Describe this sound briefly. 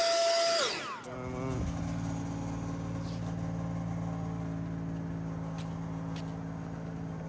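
Gas-powered handheld leaf blower running at full throttle, a loud rushing hiss with a steady high whine, blowing grass clippings off concrete.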